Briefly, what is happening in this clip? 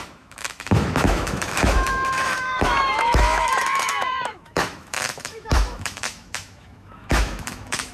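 A multi-shot consumer firework cake firing.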